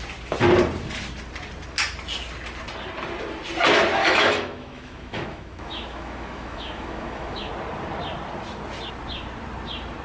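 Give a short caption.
Kitchen handling sounds: doors shutting and knocking.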